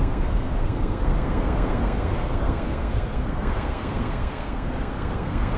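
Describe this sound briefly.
Heavy ocean surf breaking against a rocky shore.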